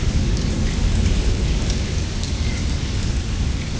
Calle Eduardo Cano, Sevilla, Spain - Rain & Rolling Thunder in Seville
A recording showing that it does actually rain in Seville. The last few the nights have featured thunder & lightning storms, quite tropical as the temperatures rise. Recorded on a balcony sheltered from the rain.
Recorder - Zoom H4N. Microphones - pair of Uši Pro by LOM, technique used; Spaced AB
26 April 2018, ~00:00